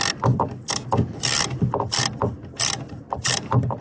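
Ratchet with a long hex-key (Allen) bit clicking in repeated back-strokes while undoing the rear mounting bolts of an outboard's trim/tilt electric motor.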